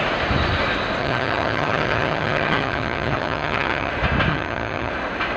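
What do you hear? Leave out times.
Suburban train's carriages rolling away along the track, the wheels clicking over the rail joints, the rumble fading slowly as the train recedes.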